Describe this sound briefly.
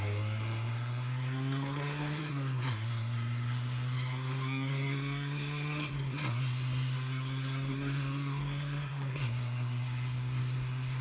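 Lada with a straight-cut sliding-mesh (dog-type) gearbox accelerating hard from inside the cabin: a gear whine and the engine rise in pitch through each gear.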